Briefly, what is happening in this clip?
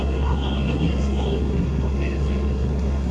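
Steady, loud low engine drone heard inside the cabin of a military plane in flight.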